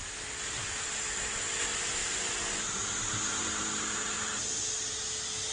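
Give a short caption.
A handheld electric knife cutting through upholstery foam.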